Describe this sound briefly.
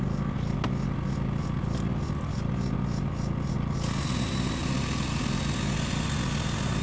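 A small engine running steadily with a low hum.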